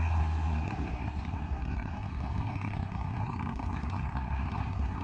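New Holland 3630 tractor's diesel engine running under load as it pulls a trolley heaped with manure through soft ploughed soil. The deep low drone eases about half a second in, then the engine runs on steadily.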